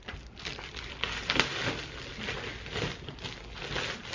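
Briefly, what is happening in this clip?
Plastic shrink-wrap crinkling and a cardboard laptop box rustling as it is turned over and unwrapped by hand.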